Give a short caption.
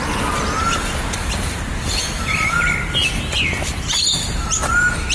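Birds chirping and calling.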